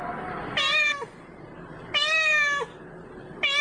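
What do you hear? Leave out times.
Domestic cat, an orange-and-white long-haired cat, meowing over and over.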